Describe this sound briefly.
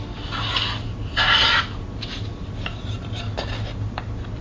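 A hand woodworking tool scraping on a wooden board.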